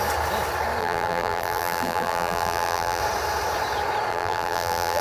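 Steady whir of the small electric motors on radio-controlled construction models, with a constant whine.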